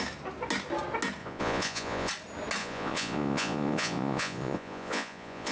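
Claw hammer beating a strip of corroded scrap metal on a metal work surface: a steady run of sharp metal-on-metal blows, about two a second.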